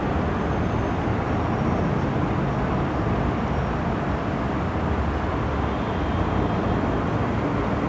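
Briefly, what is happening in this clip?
Steady low rumbling background noise with hiss, with no distinct events.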